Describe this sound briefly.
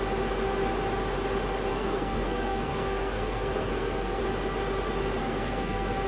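Steady hum of several constant tones from a stationary NS SGMm Sprinter electric multiple unit standing at an underground station platform, its onboard equipment running while it waits to depart.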